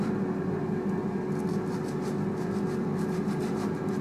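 Baguette crust crackling and scratching in short runs as a strip of bread is split lengthwise with a knife and pressed open by hand, with a sharper crackle near the end. A steady hum with a faint fixed tone runs underneath.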